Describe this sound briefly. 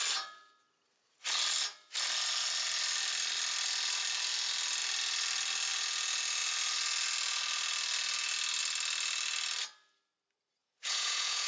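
Impact wrench hammering in repeated runs.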